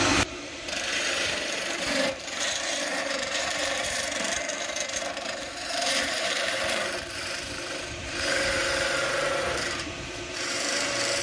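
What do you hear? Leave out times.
Wood lathe running while a hand-held chisel scrapes and cuts a spinning wooden ghotna (masher), a hiss of cutting over a steady motor hum.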